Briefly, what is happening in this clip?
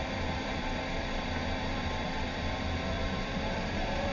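John Deere 750K crawler dozer's diesel engine running steadily under load while the blade pushes dirt, heard from inside the cab.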